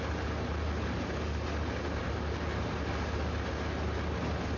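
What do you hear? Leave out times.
Steady running noise inside the cab of a Coaster commuter train's diesel locomotive at speed: a low engine drone under the rush of wheels on rail.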